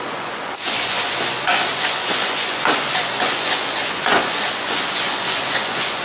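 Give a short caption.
Grated cauliflower sizzling in a steel kadai with a steady hiss.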